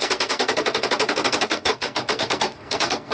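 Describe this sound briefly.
Metal hand tools and parts clinking and knocking.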